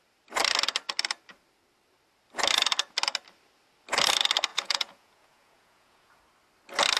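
Zontes Tiger 125cc single-cylinder four-stroke engine being cranked over in four short tries of about a second each, without firing: it has a spark but still won't start.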